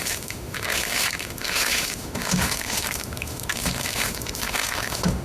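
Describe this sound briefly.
Wooden spoon stirring thick penne pasta with meat sauce and shredded mozzarella in a stainless steel pot: wet squishing and scraping in three bouts, with a few light knocks.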